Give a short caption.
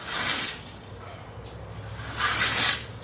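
Sun Joe reel mower's spinning blades cutting tall grass in short pushes.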